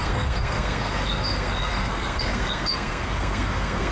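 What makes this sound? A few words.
bird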